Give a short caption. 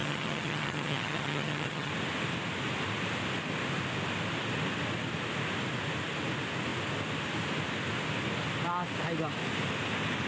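A fast river rushing beside the field: a loud, steady roar of flowing water that is heavy enough to drown out speech.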